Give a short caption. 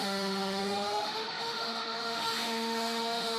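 A car doing a long burnout: the engine held at high revs with the rear tyres screeching.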